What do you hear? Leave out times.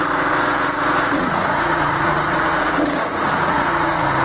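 Möller 6.5 hp 196 cc single-cylinder petrol engine running steadily, driving the log splitter's hydraulic pump.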